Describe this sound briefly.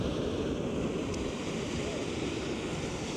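Creek water rushing and churning as it pours into a concrete channel, a steady, even wash of noise.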